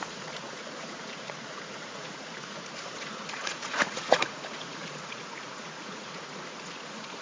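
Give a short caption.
Shallow rocky stream trickling steadily, with a handful of short, sharper sounds scattered through.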